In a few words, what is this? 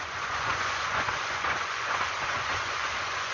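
wind noise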